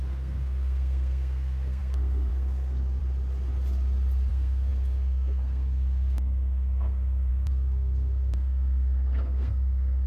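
A steady, loud, deep rumble that does not let up, with a few sharp ticks in the second half.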